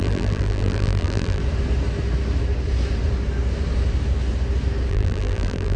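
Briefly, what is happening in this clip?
Passenger ferry under way: a steady low engine rumble with a constant hum, wind buffeting the microphone, and water rushing past the hull.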